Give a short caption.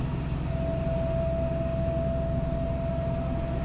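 Inside the front of a Deutsche Bahn train.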